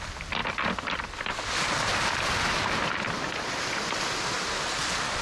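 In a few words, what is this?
footsteps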